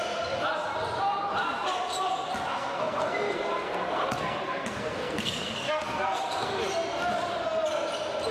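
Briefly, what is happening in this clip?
Basketball game sound in a large sports hall: a ball being dribbled on the court amid continuous overlapping voices of players and spectators calling out, with the reverberation of the hall.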